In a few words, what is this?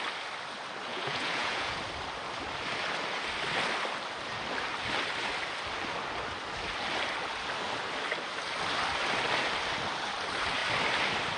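sea waves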